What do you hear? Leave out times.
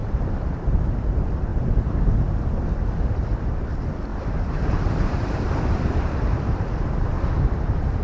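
Wind buffeting the microphone as a steady low rumble.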